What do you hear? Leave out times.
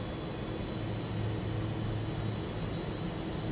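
Steady jet aircraft engine noise: a constant rushing roar with a low hum and a thin high whine, unchanging in level.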